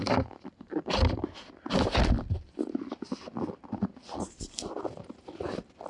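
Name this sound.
footsteps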